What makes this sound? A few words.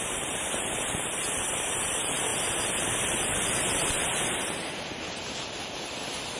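fountain firework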